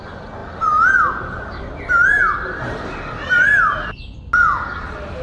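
A bird calling repeatedly over a steady jungle background: four identical short notes, each rising then quickly falling, about every second and a half. The sound cuts out for a moment about three and a half seconds in.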